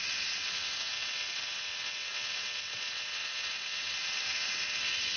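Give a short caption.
High-voltage discharge arcing through magnesium shavings: a steady high-pitched buzzing hiss.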